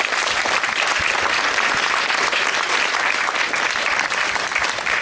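An audience applauding: steady, dense clapping from a crowd of a few dozen people.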